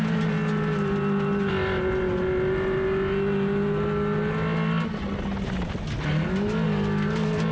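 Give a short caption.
Small-displacement autocross race car engine (N1400 class, up to 1400 cc) running hard at high revs, heard loud from inside the cabin.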